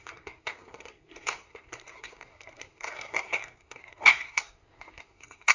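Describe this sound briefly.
Clicks, taps and rattles of plastic Skittles tubes being handled and set into a metal tin, knocking against its sides. The sharp clicks come irregularly, in clusters.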